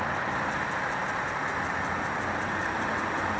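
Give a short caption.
Steady road and engine noise of a car driving slowly along a street, an even hiss with no changes.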